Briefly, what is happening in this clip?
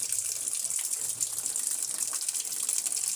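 Water pouring from the inlet into the drum of a top-loading automatic washing machine, a steady splashing rush as the machine fills to its low water-level setting before the wash.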